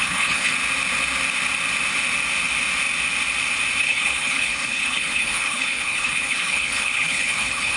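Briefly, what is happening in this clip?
RC model jet's turbine running steadily in flight, heard from a camera mounted on the airframe, a steady whine with air rushing over the camera housing.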